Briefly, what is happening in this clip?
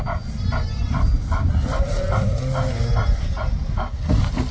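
A flock of sheep and lambs bleating, many short calls overlapping one after another.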